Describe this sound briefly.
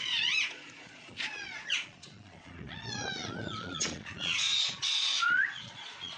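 A white male Indian ringneck parakeet calling: a run of short whistled chirps and sweeping, wavering whistles.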